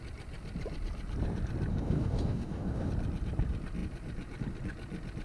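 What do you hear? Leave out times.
Small outboard motor running steadily at low speed.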